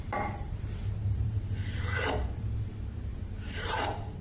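Kitchen knife cutting thinly rolled dough on a wooden board: a light tap of the blade about a third of a second in, then two short cutting strokes about two and four seconds in.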